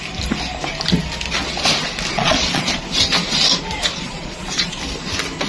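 Close-up chewing of a mouthful of rice, with wet lip-smacking and many small irregular mouth clicks, and soft sounds of fingers gathering rice on the plate.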